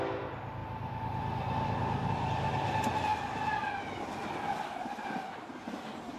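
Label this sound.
freight train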